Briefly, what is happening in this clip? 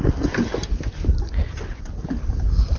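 Water splashing as a hooked golden dorado is held at the surface beside the boat, over a steady wind rumble on the microphone.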